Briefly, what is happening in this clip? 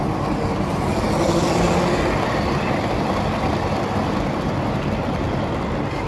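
HO scale model train of blue ICF coaches running past close by.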